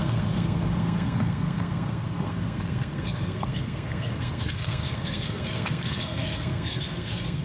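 Outdoor background with a steady low rumble, a single short squeak about three seconds in, and then a run of quick, high chirping calls in short clusters.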